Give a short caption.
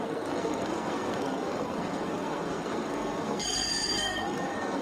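Cab of a Class 87 AC electric locomotive running at speed: a steady running noise of wheels on rail and traction equipment.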